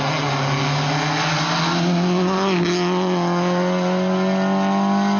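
Peugeot 206 rally car engine held at high revs as the car drives past and away on a stage, its note rising slowly with a brief break about two and a half seconds in.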